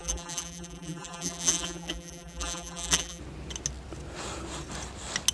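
Open-end wrench clicking and scraping on a valve tappet adjuster in a Hercules ZXB engine as the adjuster is screwed back down: scattered sharp metal-on-metal clicks, the loudest about one and a half and three seconds in, with a quick run of clicks near the end.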